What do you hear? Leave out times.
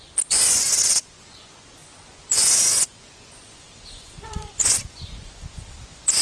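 Common marmoset calling.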